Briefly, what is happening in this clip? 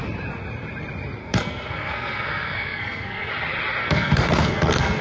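Aerial fireworks display: a few scattered bangs.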